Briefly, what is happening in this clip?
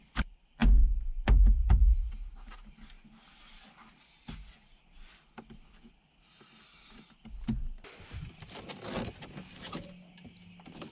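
Hands working behind the plastic dash panels of a Toyota 70 series LandCruiser, handling the reverse-camera wiring: scattered clicks, knocks and rubbing.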